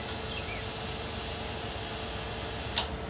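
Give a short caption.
Soda vending machine's cooling unit running with a steady hum, with a few clicks from the vend motor mechanism as it is handled.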